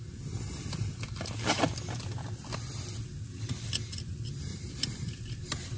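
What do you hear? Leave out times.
Plastic wiring-harness connector and loose wires handled and pushed into a socket under a pickup's dashboard.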